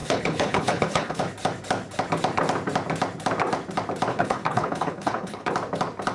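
Hand pump of a Vacu Vin vacuum storage canister worked rapidly up and down, a fast even run of sharp clicking strokes, several a second, drawing the air out of the canister.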